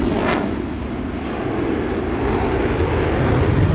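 Lockheed Martin F-35A Lightning II's Pratt & Whitney F135 afterburning turbofan in a hard turn with afterburner lit: a deep rumble with sharp crackles, the last about half a second in. It then eases to a steadier, lower rumble that builds again toward the end.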